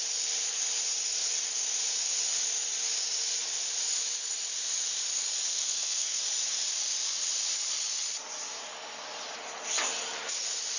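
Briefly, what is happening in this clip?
Compressed-air paint spray gun spraying epoxy primer: a loud, steady hiss of air and atomised paint.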